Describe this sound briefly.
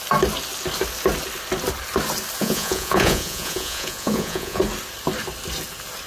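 A wooden spoon stirs a wet yogurt-spice paste into onions and tomatoes frying in a pot, with a steady sizzle. Irregular knocks and scrapes of the spoon against the pot come through it.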